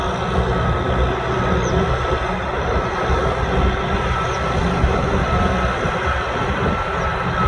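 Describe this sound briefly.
Kubota M6040SU tractor's diesel engine running steadily under load while plowing through mud, with a steady high-pitched whine over the engine noise.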